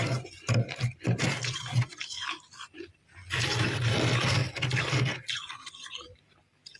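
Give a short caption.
Thick freezer frost crunching as it is scraped loose and broken into chunks. There are many short crunches.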